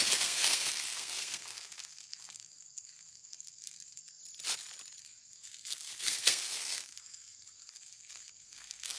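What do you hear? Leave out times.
Plastic bag of grain bait crinkling and rustling as it is handled, in two spells with a quieter stretch between them in which there are a couple of sharp clicks.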